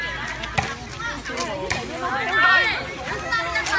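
A volleyball being struck twice, a little over a second apart, in sharp slaps, with the second hit the loudest. Voices call out around the rally.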